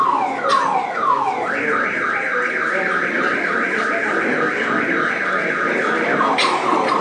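Car alarm siren cycling through its tones: a falling whoop repeating about twice a second, switching about one and a half seconds in to a fast high warble, then near the end to quicker falling whoops.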